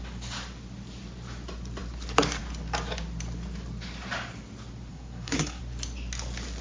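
A metal ice-cream scoop dragged and pressed through thick textured slime in a plastic tub: a string of short crackles and squishes, with a sharp click about two seconds in. A steady low hum runs underneath.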